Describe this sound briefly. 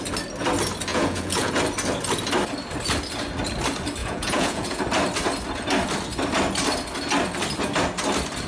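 Flywheel-driven metal-forming machine running with a dense, steady clatter of knocks over a low hum, mixed with small aluminium cups clinking against one another.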